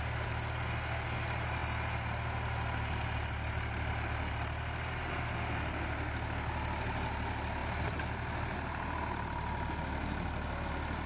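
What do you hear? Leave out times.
Farm tractor's diesel engine running steadily under load while it pulls a rear-mounted rotary tiller through dry soil.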